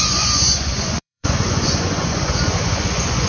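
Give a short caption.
Young macaque crying in repeated short, high-pitched squeals, over a steady low background rumble.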